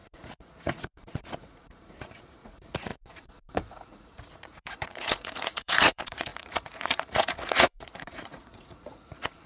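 Hands handling baseball trading cards and a card pack wrapper: a run of short rustles and clicks, with the wrapper crinkling and tearing open about four and a half to seven and a half seconds in.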